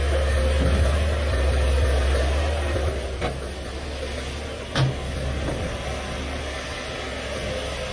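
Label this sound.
excavator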